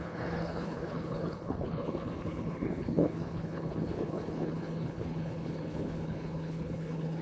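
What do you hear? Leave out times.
Steady engine drone of the parasail tow boat far below, heard from aloft with wind on the microphone.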